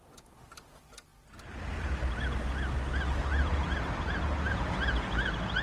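Emergency vehicle siren sweeping rapidly up and down, about two and a half times a second, over a low engine rumble. It fades in about one and a half seconds in, after a few faint ticks.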